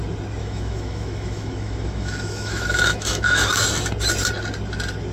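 A short run of scratchy rubbing and scraping noises about halfway through, over a steady low hum.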